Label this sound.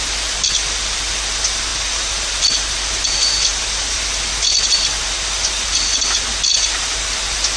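clicking noise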